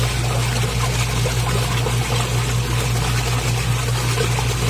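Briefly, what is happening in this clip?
Twin-tub washing machine's wash motor running with a steady low hum while its agitator churns the water.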